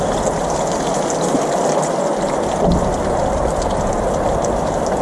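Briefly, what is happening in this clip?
Water-fed pole brush scrubbing window glass and frames while its jets spray water: a steady wash of brushing and water noise.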